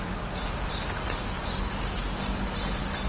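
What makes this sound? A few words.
bird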